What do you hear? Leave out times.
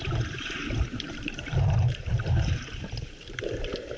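Underwater sound heard through a submerged GoPro's microphone: muffled sloshing and gurgling of moving water, with low rumbling surges several times and scattered faint clicks.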